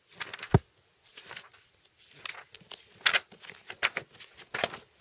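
Paper textbook pages being handled and flipped: a run of short rustles and crinkles, with one sharp thump less than a second in.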